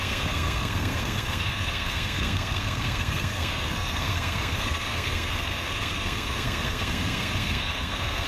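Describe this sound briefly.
Steady, loud rush of freefall wind blasting over a helmet-mounted camera's microphone.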